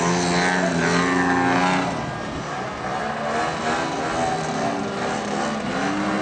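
A radio-controlled aerobatic airplane's engine and propeller running hard, pitch rising and falling as the throttle is worked through hovering and tumbling manoeuvres. It is loudest for the first couple of seconds.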